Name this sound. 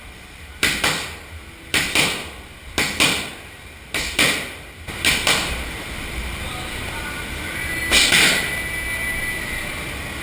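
punches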